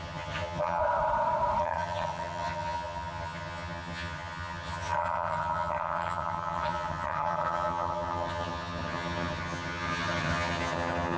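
Beagles in breeding kennels baying: four drawn-out calls, one about half a second in and three more close together in the middle, over a low background murmur.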